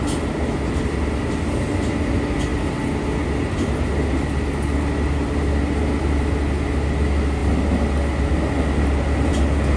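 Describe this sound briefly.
JR Central 313 series electric train running along the Tokaido Line: a steady rumble of wheels on rail.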